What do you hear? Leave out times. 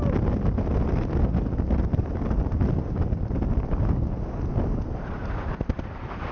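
Wind rumbling on the microphone of a camera on a fast-moving bicycle.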